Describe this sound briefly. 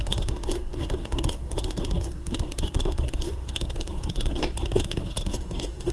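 Pen writing on a journal page.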